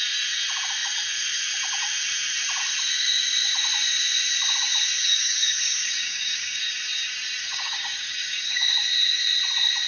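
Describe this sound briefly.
Night chorus of insects and frogs: a dense, steady high-pitched buzzing and trilling.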